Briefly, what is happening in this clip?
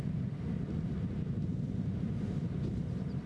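Wind buffeting the microphone.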